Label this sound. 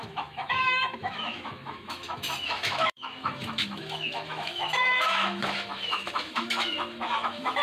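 chicken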